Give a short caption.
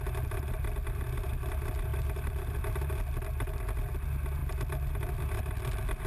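Off-road vehicle running steadily along a rough dirt road, with a loud, heavy low rumble and no breaks.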